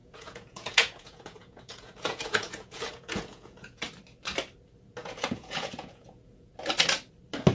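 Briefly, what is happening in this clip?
Cardboard box and foam packaging tray being handled and pulled apart.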